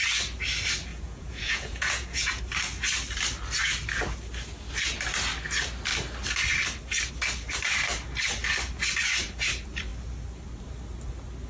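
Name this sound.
cockatoo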